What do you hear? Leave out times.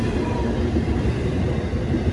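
Double-stack intermodal freight train's well cars rolling past, with a steady noise of steel wheels on the rails.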